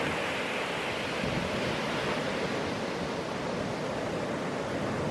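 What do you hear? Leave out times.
Heavy Pacific surf breaking and washing up a sandy beach, a continuous rush of waves that swells and eases slowly, with wind buffeting the microphone.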